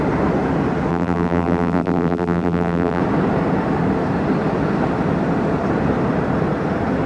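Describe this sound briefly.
Steady low rushing outdoor background noise with no distinct events, slowly fading.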